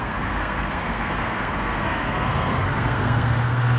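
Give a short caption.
Street traffic noise: a steady wash of passing vehicles with a low engine hum that shifts in pitch now and then.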